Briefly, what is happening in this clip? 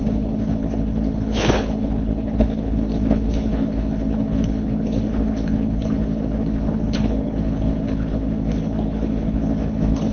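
Close-up eating sounds: fingers mixing rice and curry on a plate, with scattered small wet clicks of the mouth.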